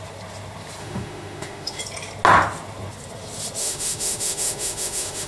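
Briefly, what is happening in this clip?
A sharp knock.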